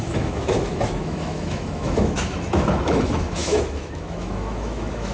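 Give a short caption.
Garbage truck's diesel engine running while its Curotto-Can automated arm dumps a plastic wheeled cart into the carry can.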